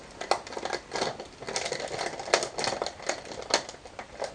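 Plastic packaging of a soft-plastic fishing bait pack crinkling and crackling in irregular clicks as it is opened by hand to pull out a drop-shot bait.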